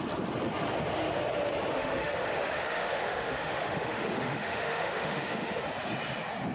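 An electric-locomotive-hauled passenger train passes at speed, the locomotive and then its coaches rushing past close by. The sound fades near the end as the last coach goes by.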